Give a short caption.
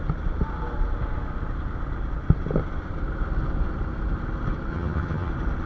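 Engine and road noise of a small open-back cargo vehicle driving steadily, a low even rumble.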